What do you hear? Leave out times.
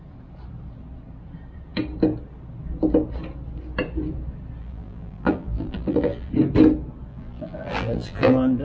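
Scattered metallic clicks and knocks of a hand wrench working the mount bolt of a 1982 Honda Goldwing GL1100's rear shock absorber, with some indistinct mumbling in between.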